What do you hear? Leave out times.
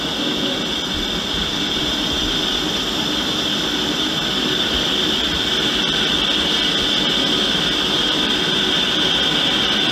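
Large vertical lathe turning the inside of a cast bell to tune it, the cutting tool shaving metal from the spinning bell.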